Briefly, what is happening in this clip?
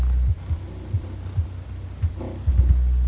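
Deep bass played through a pair of original woofers from a 1993 Citroën Xantia: a steady low hum with frequent short thumps.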